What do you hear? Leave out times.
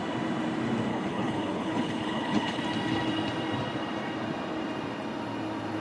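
TransPennine Express Class 397 electric train running into the platform and slowing.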